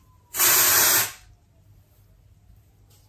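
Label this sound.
aerosol spray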